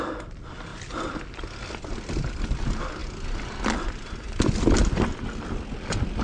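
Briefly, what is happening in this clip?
Mountain bike riding fast down a dirt singletrack: tyres rolling and crunching over dirt and roots, with frequent sharp knocks and rattles from the bike over bumps.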